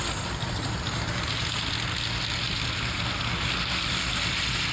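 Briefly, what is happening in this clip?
Engine of a modified tractor-pulling tractor running steadily.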